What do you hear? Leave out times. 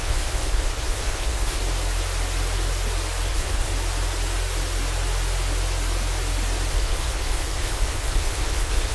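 Loud, steady hiss of white noise, even across all pitches, with a low hum beneath and nothing else standing out.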